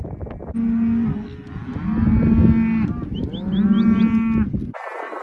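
Cattle mooing: three long, low calls about a second apart, over a low rumble that cuts off near the end. A few short high chirps come between the second and third calls.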